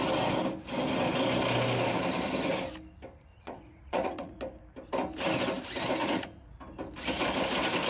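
DeWalt cordless drill with a 1/4-inch bit drilling out a rivet in the metal step bracket, run in several bursts with short stops as the rivet starts to spin with the bit.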